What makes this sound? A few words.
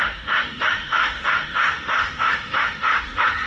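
model train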